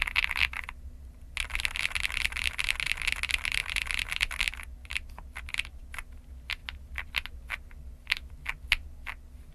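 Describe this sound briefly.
Fast typing on an iNKC65 aluminium-case 65% mechanical keyboard with Starfish Princess switches and Cherry-profile dye-sub PBT keycaps. The keystrokes come in four dense runs with short pauses between them.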